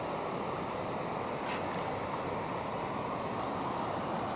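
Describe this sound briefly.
Steady rushing of river water, an even noise that holds at one level throughout.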